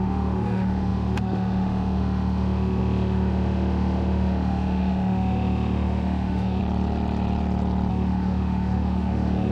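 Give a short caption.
A boat motor running steadily at an even hum, over the hiss of heavy rain falling on the water.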